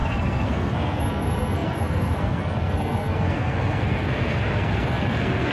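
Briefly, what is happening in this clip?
Steady street traffic.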